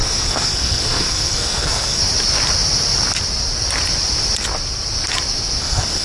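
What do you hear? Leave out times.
A steady, high-pitched drone of insects, with scattered footsteps and a few sharp clicks.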